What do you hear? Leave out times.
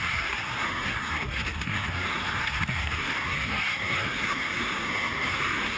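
Freefall wind rushing loudly over a skydiver's helmet-mounted camera microphone.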